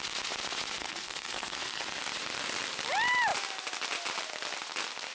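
A firework mounted on a radio-controlled car crackling steadily with dense, rapid pops. About three seconds in there is a brief, loud whistle-like tone that rises and falls.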